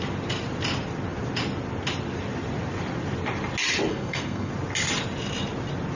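Light clicks and then a few sharp clacks, the loudest about three seconds in, from handling a portable tabletop projector screen and its stand, over a steady low hum.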